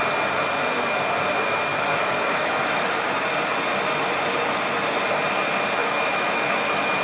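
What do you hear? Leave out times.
Vacuum cleaner running steadily.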